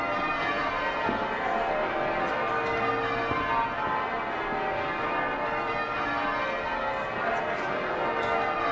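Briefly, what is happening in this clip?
Change ringing on Exeter Cathedral's heavy ring of twelve bells: the bells sound one after another in a continuous stream of overlapping tones.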